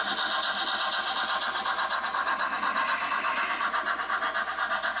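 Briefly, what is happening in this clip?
HO-scale model steam locomotive and gondola train running along the layout track: a rapid, rasping rattle of its motor, gears and wheels.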